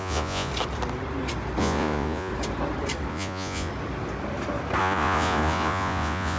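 Street traffic noise with a motor vehicle running, growing louder about four and a half seconds in, with scattered light clicks.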